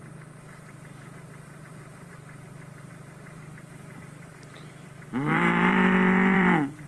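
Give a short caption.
A person mooing loudly to call cattle.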